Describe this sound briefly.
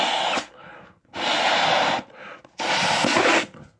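A balloon being blown up by mouth.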